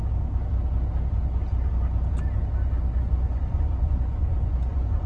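Semi truck's diesel engine idling, a steady low rumble heard inside the cab, with a few faint clicks over it.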